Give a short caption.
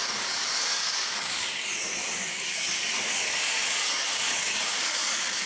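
Steam cleaner's narrow jet nozzle blasting steam into a radiator, a loud hiss released in spurts.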